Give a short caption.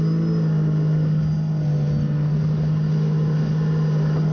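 2018 Sea-Doo RXP-X 300 jet ski, its supercharged Rotax 1630 ACE three-cylinder engine breathing through a Riva Racing free-flow exhaust.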